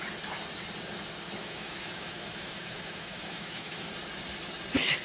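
A steady, even hiss, with a short breathy sound about five seconds in.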